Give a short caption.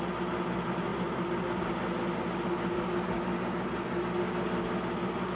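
Electric air compressor running with a steady mechanical hum over a hiss, switching on abruptly.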